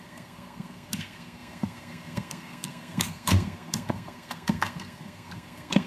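A cat's paws tapping and scrabbling against a computer monitor screen: a run of irregular light taps, bunched together in the second half.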